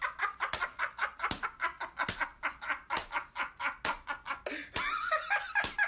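Several men laughing heartily in rapid, repeated 'ha-ha' bursts, with a sharp hand clap about once a second.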